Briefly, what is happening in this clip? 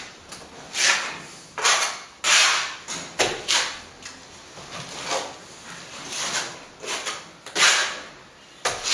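Wet sand-and-plaster mix being thrown and worked into a wall chase.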